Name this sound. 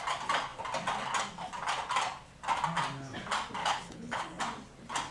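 clip-clop percussion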